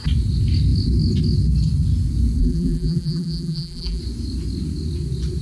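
Crickets chirping in a steady, evenly pulsing high trill. A low rumble sets in suddenly about half a second in and is the loudest sound, with a few faint clicks over it.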